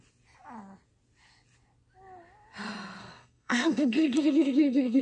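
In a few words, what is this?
woman's voice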